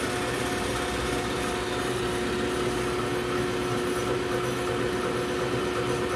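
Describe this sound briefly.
Diesel injection-pump calibration test bench running steadily, its drive spinning a Mitsubishi 6D16 inline injection pump, with a steady hum over a mechanical whirr.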